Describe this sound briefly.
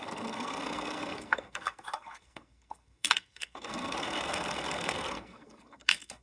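BERNINA 770 sewing machine topstitching binding on a fabric basket.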